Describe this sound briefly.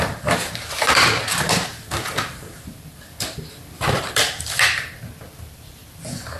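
Card being handled and cut on a sliding paper trimmer.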